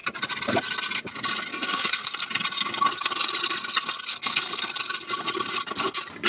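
Screwdriver turning long steel bolts out of a chainsaw's exhaust muffler, a continuous run of rapid metal clicking and grating as the threads unwind.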